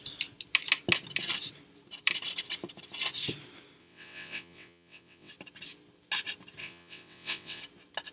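Pencil writing on lined notebook paper: short, irregular scratchy strokes with brief pauses between words and symbols, faint overall.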